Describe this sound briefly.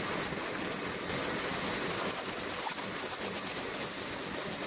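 Gravity-feed air spray gun with a 1.5 mm nozzle hissing steadily as it sprays epoxy primer onto sheet-metal car body panels.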